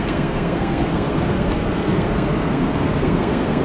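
Steady rain falling on water, a dense even hiss, with two sharper drop taps early and in the middle.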